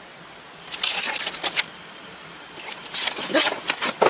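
Crisp plastic rustling and clicking as a packet of clear photopolymer stamps is handled and a clear stamp is taken off its plastic backing sheet. The sounds come in two short bouts, one about a second in and one near the end.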